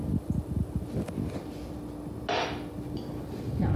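Spice jars and a metal spoon being handled on a kitchen counter: a few faint taps and clicks, then one sharp knock with a short ring-out about two and a half seconds in, and another tap near the end.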